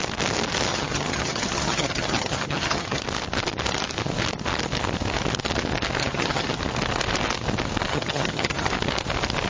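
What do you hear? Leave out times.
Wind rushing over the microphone of a motorcycle at road speed, a steady dense hiss, with the bike's engine droning beneath it.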